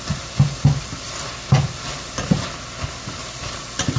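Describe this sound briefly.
Crumbled chicken sausage and vegetables sizzling in a hot metal pan while being stirred, with irregular scrapes and taps of the spatula against the pan.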